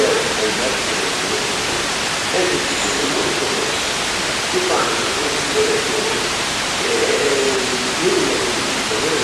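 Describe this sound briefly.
A faint, muffled voice talking, barely above a steady hiss that fills the recording.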